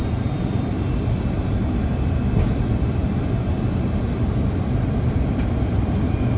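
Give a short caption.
Cabin noise of an Airbus A330-203 descending toward landing: a steady low rumble of airflow and its General Electric CF6 turbofan engines, heard from a window seat beside the wing.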